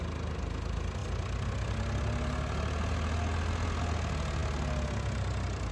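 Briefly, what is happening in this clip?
Farm tractor's diesel engine running hard while pulling a heavily overloaded sugarcane trolley, a steady low engine note.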